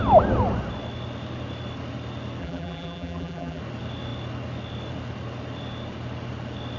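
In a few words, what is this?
siren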